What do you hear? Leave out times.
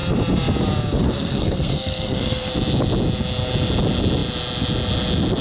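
Nitro-engined Vibe 50 RC helicopter running as it settles onto the ground.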